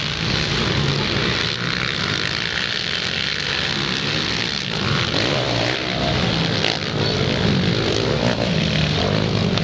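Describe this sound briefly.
Racing ATV (quad) engines running hard on a dirt motocross track, a continuous buzz from several machines that swells and changes pitch as riders work the throttle.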